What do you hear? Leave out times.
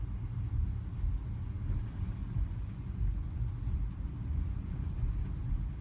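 Cabin noise inside a Boeing 777 rolling on the ground: a steady low rumble from the engines and wheels.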